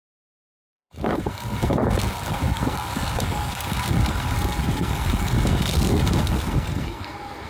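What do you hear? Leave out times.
Wind buffeting the microphone and tyre noise on asphalt from a moving road bicycle, with gusty low rumbling and a faint steady whine.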